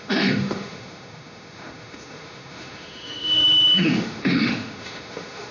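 A person coughing sharply about half a second in, and coughing or clearing their throat again twice near the end. Just before the later coughs, a steady high tone sounds for about a second.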